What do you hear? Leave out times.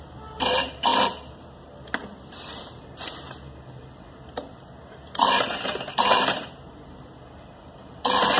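Sewing machine stitching in short runs of a few stitches each.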